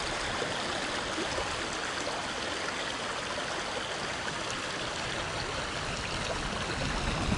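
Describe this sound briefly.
Small forest brook running over rocks and stones in shallow riffles: a steady rushing and gurgling of water.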